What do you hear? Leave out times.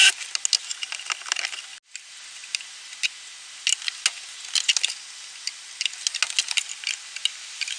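Small clicks and taps of wooden parts and tools being handled.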